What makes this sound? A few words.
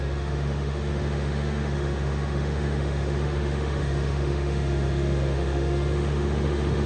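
tractor engine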